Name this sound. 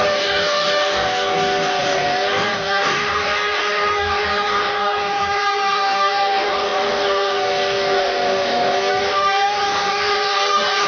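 steam whistle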